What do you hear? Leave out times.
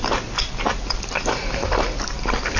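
Close-miked chewing and biting of firm raw shellfish slices.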